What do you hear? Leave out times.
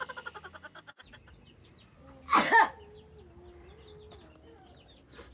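A woman laughing in a quick run of fading breaths.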